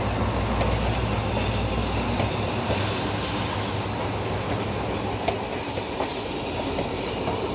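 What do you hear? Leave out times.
Diesel-hauled passenger train passing close by.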